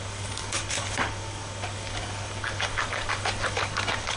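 A plastic sauce pouch shaken quickly in the hands, giving a fast run of crinkly slaps, about seven a second, through the second half. Before that come three single sharp clicks of packaging being handled.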